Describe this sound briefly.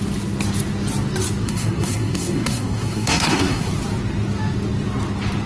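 Knife and utensils handled at a fish-cutting board: light clicks and scrapes.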